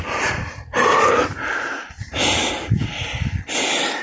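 A cyclist breathing hard while pedalling uphill: a run of heavy breaths close to the microphone, about one a second.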